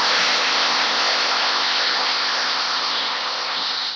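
Applause from a large assembly hall of deputies: dense, even clapping that dies away about three and a half seconds in, heard on a restored 1937 recording.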